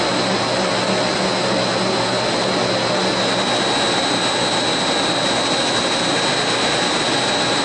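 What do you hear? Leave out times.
UNISIG B500 BTA deep-hole drilling machine running, its metal tube workpiece spinning in the chuck: a loud, steady machine whir with a constant high whine over a low hum.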